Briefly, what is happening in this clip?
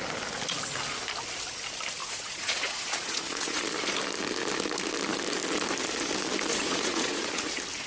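Fountain water splashing steadily into a stone pool.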